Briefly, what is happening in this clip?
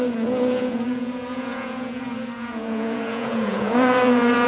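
Several rallycross cars racing on the circuit, their engines revving and dropping in pitch as they accelerate, shift and brake past, over a steady engine drone.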